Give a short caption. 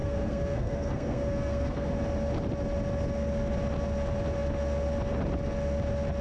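Freight train running along the line: a steady low rumble of wheels and rails with a constant high whine held throughout.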